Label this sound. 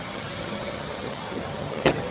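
traffic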